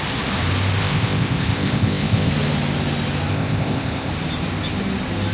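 MasterCraft wakeboard boat's inboard engine running under way, a steady low drone under the rush of water and wind.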